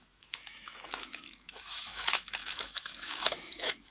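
Cardboard watch box being opened by hand, faint at first, then from about a second and a half in a run of rustling and crinkling packaging with a few small clicks as the box comes out of its sleeve.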